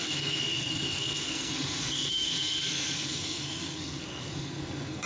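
Hot mustard oil and spice paste sizzling in a steel kadai as water is poured in from a glass, the sizzle swelling about two and a half seconds in, with thin high tones coming and going and a sharp click near the end.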